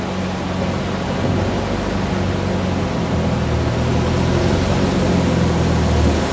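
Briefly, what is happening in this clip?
Light bush plane's piston engine and propeller running at taxi power, a steady low drone that grows gradually louder as the plane comes closer.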